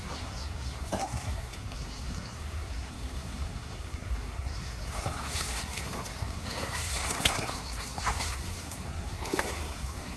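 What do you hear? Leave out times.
Running water trickling and sloshing under a steady low rumble, with several louder splashes and short high chirps repeated now and then.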